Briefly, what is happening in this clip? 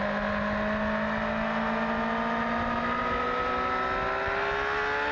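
Suzuki GSX-R600 K4's inline-four engine heard from on board at speed on track.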